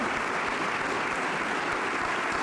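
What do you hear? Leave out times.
Audience applauding, many people clapping steadily and without a break.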